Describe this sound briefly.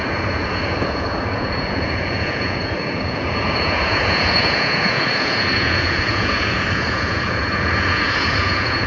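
Avro RJ85 with its four Honeywell LF507 turbofans running at low taxi power.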